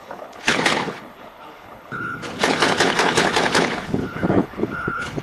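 MK-19 40 mm automatic grenade launcher firing: a single report less than a second in, then a burst of about eight rounds at roughly six a second near the middle.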